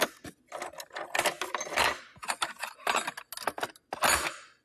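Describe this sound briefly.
Kitchen utensils and dishes handled close up: a run of clinks, clicks and rattles.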